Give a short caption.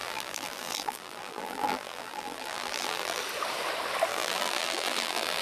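Sea surf washing over a pebble beach, a steady hiss that swells and fades.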